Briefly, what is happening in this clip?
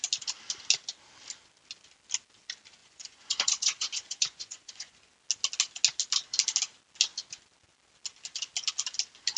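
Keys typed in several quick runs of sharp clicks.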